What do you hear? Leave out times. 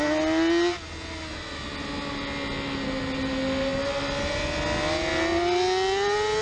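Yamaha R6 600 cc inline-four race bike engine at race pace.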